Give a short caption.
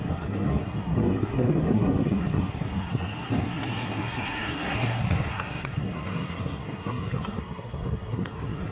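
Radio-controlled P-47 Thunderbolt scale model flying passes, its motor and propeller drone swelling and fading, with the pitch falling as it goes by.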